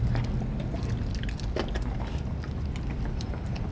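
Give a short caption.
A pitbull–German shepherd mix dog gnawing on a frozen raw pig's foot: irregular crunches and clicks of teeth on bone and frozen skin, over a steady low hum.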